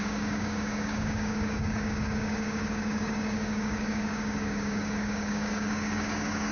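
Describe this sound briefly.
Diesel engine of a Hitachi crawler excavator running at a steady hum as it digs and loads soil.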